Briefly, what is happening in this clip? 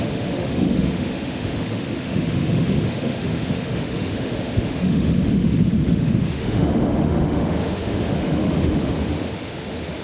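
Thunderstorm: thunder rumbling and rolling almost without pause over steady rain.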